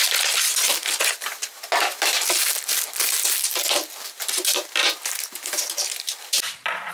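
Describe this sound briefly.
Product packaging being unpacked: a cardboard box handled with a few light knocks.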